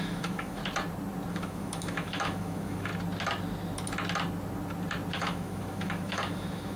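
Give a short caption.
Irregular clicking of a computer keyboard and mouse as the shop page is refreshed over and over, sharp clicks coming singly and in quick pairs. A steady low hum runs underneath.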